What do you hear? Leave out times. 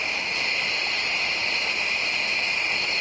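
Dusk chorus of insects.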